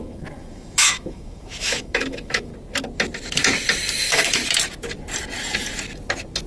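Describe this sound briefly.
Scattered small clicks and taps of a screwdriver and metal parts being handled while screws are undone at the back of the printer.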